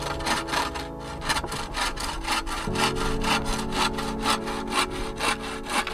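Hand bow saw cutting through a wooden pole, in quick, even back-and-forth strokes, several a second.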